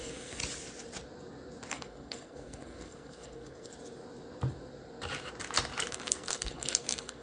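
Wrapped trading-card packs crinkling and rustling as a hand pulls one out of the cardboard box, starting a little past halfway. Before that there are only a few faint taps of handling.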